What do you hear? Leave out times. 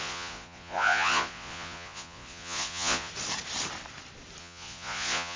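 Tent door fabric being rubbed and wiped down with a cloth: repeated short rasping and rustling strokes.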